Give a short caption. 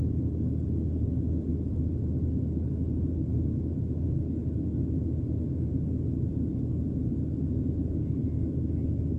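Steady low rumble inside the cabin of a Boeing 737-900 climbing after takeoff: the drone of its CFM56-7B engines and the rush of air over the fuselage, heard through the cabin walls.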